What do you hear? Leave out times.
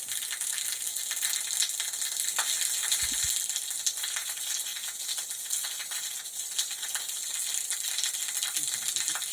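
Thin waterfall pouring onto wet rock: a steady hiss of falling water with fine spattering of drops.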